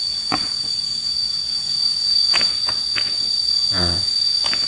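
A steady, high-pitched chorus of insects, with a few light clicks and taps through it, the sharpest just after half a second in.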